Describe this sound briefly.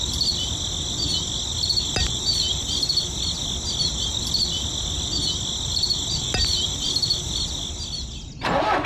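Engine of a miniature model tractor running steadily in three stretches.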